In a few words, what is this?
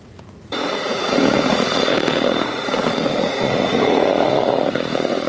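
mixer grinder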